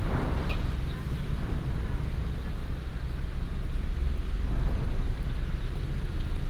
仁祥公園, Zhongli Dist., Taoyuan City - in the Park
in the Park, Traffic sound, Binaural recordings, Sony PCM D100+ Soundman OKM II
Zhongli District, Taoyuan City, Taiwan, 29 November 2017